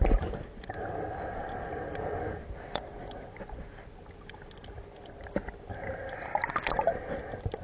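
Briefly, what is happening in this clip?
Underwater sound picked up on a diver's camera.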